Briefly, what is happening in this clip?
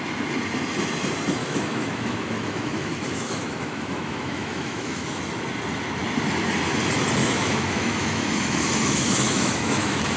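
Intermodal freight train's container cars rolling past at close range: a continuous rumble and clatter of steel wheels on the rails.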